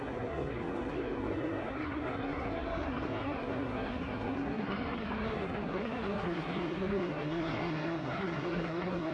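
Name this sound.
jet airliner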